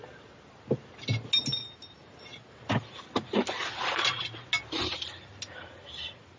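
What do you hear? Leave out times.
Scattered knocks, scrapes and clicks of an ormering hook and hands working among shore rocks to prise an abalone from a crevice.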